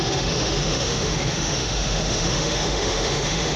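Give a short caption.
Steady rush of airflow and rumble inside a Duo Discus glider's cockpit during an aerotow takeoff, with the tow plane's engine droning ahead.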